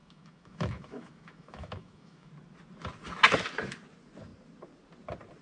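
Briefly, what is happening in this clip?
Scattered small clicks, rustles and plastic creaks from wires and crimp connectors being handled in the plastic dash of a side-by-side.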